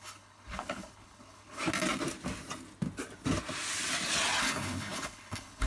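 Packaging being handled as an LCD monitor is lifted out of its cardboard box: polystyrene and cardboard scraping and knocking. There is a loud scrape about two seconds in, a longer rustle around four and a half seconds in, and a knock near the end as the monitor is laid on a wooden desk.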